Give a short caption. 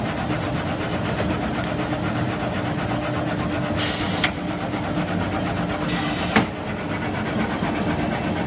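Clutch facing weaving machine running steadily, with a fast mechanical clatter over a steady low hum.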